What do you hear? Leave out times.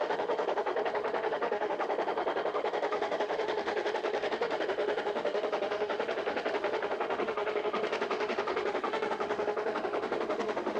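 Narrow-gauge steam locomotive hauling a passenger train, chuffing with rapid, even exhaust beats.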